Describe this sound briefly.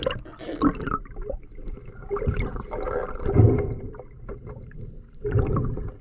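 Muffled water noise heard from under the surface: gurgling and sloshing, with irregular knocks and clicks throughout.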